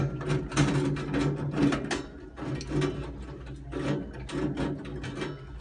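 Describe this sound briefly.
Hands working at a boiler's metal control box and its wiring, giving irregular clicks, taps and rattles of metal and plastic as wires and a thermostat sensor are pulled out of their clips.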